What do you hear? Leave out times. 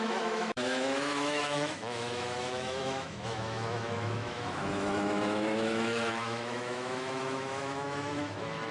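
Classic racing motorcycles going past one after another at speed, engine notes climbing and dropping repeatedly as they accelerate, shift gear and pass.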